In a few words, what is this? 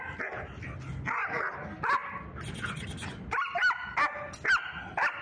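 dog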